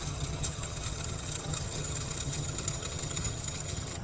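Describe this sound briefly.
Stick (MMA) welding arc from a Kenmax mini inverter welder set to 200 amps, a 3.2 mm electrode burning on thin steel plate: a steady crackling sizzle.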